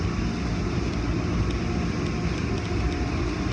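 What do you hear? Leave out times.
Steady running noise of an automatic car wash tunnel's machinery, its spinning brushes and water spray.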